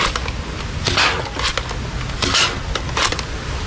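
Nerf Dual-Strike spring-powered toy blaster being primed and fired repeatedly: about six sharp snaps, roughly one a second.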